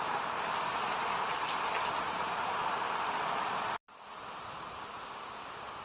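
Steady outdoor background hiss with no distinct events. About three and a half seconds in it cuts out abruptly and resumes as a quieter steady hiss.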